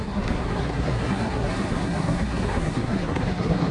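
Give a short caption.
Super 8er Bahn roller coaster cars running along the steel track with a steady low rumble as the train climbs the lift hill and sets off.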